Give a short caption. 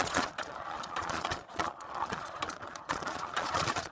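Open-top vehicle driving, with wind buffeting and road noise in an uneven rush over the engine. The engine or drivetrain whine rises in pitch several times as the vehicle picks up speed.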